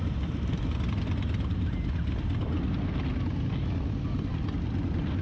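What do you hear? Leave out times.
Harley-Davidson Sportster 1200's air-cooled V-twin engine running steadily as the bike rides along with a pack of other motorcycles.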